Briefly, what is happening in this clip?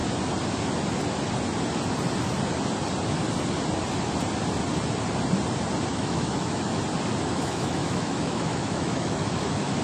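Steady rushing of water pouring out below a dam spillway.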